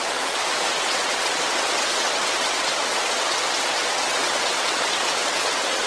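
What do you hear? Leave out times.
Steady, even hiss of falling water from a waterfall, with almost no low rumble.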